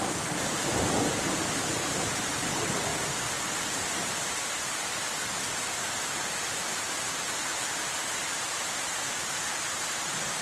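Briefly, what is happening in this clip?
Heavy rain pouring steadily in a thunderstorm.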